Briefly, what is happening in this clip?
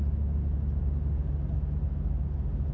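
A dump truck's engine running as it drives past, with wind buffeting the microphone.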